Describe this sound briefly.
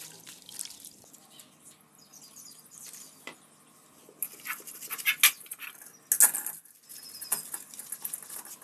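Motorcycle engine parts being scrubbed by hand in a tub of soapy water: splashing, brushing and small clinks of metal parts.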